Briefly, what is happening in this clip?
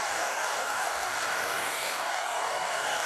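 Plavogue One-Step Hair Dryer, a corded hot-air round brush, running and blowing air through damp hair: a steady rush of air with a faint high whine.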